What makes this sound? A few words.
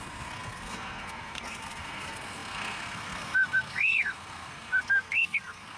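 whistle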